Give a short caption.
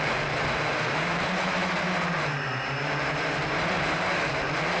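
Blade 350QX quadcopter's four brushless electric motors and propellers humming loudly close to the microphone, the pitch swinging up and down several times as the throttle changes to hold the hover.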